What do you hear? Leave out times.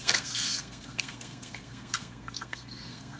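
Close-up chewing of a mouthful of pizza and hot dog sausage: scattered wet mouth clicks and smacks, with a couple of short noisy rushes, over a low steady hum.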